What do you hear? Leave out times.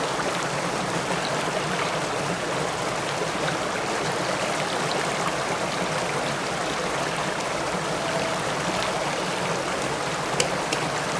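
Shallow stream running over rocks.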